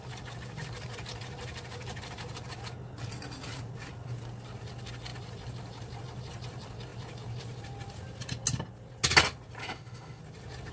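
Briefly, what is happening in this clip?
Coated whisk scratching around a nonstick skillet of bubbling caramel sauce, with irregular scraping and sizzling over a steady low hum.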